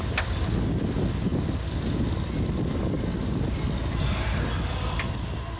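A steam engine running with a fast, steady low beat, a few light clicks over it.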